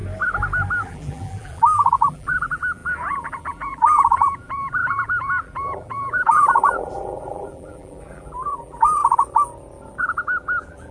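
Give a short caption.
Zebra dove (perkutut) cooing.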